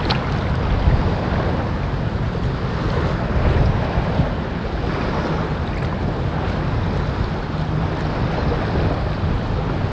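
Wind on the microphone over water sloshing in shallow surf around a wading detectorist, a steady rushing noise with a few soft swells.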